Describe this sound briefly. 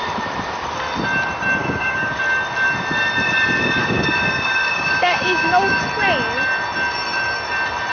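Freight train of covered hopper cars rolling slowly through a sharp curve, with a continuous rumble of wheels on rail and scattered clacks.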